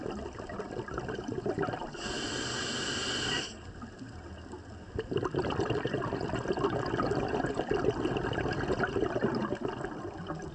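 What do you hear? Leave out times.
Scuba diver breathing through a regulator underwater.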